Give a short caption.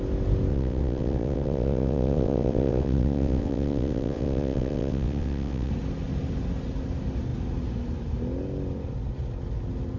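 BMW M3 Competition's twin-turbo inline-six driven hard on track.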